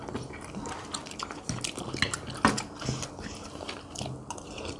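People chewing and biting food close to the microphone at a meal, with scattered small clicks.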